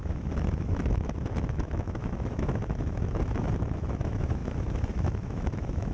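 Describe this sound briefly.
Freefall wind rushing over the microphone of a skydiver's camera: a loud, steady rush of air buffeting the mic.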